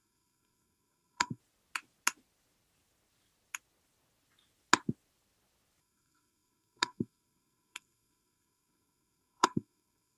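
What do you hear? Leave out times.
Computer mouse buttons clicking in near silence.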